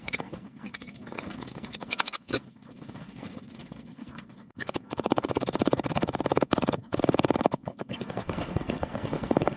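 Gritty scratching and scraping of casting sand as a metal pulley pattern is pressed and worked into it with a metal rod, in runs of rapid rasping strokes with short breaks.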